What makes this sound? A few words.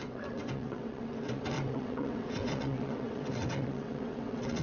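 hand saw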